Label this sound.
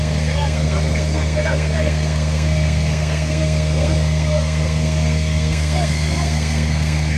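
engine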